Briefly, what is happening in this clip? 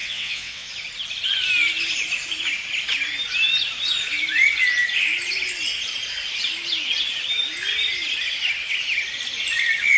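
Many small birds chirping and singing together in a dense, steady chorus of high chirps.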